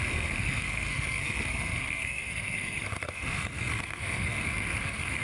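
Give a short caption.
A motorcycle cruising at highway speed, heard from a camera mounted on the bike.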